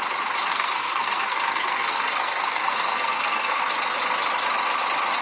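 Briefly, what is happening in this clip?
Scania DC13 12.7-litre six-cylinder turbodiesel idling steadily, heard up close through the open rear engine compartment of the bus.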